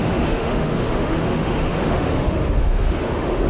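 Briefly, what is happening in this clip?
Strong blizzard wind buffeting the microphone: a loud, gusting rumble.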